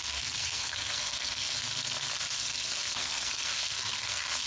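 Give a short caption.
Flour-coated chicken wings deep-frying in hot oil in a metal pot: a steady, crackling sizzle that does not let up.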